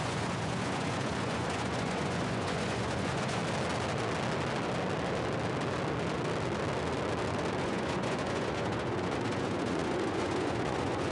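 Rocket noise of Space Shuttle Discovery climbing after liftoff on its two solid rocket boosters and three main engines: a steady, crackling rumble.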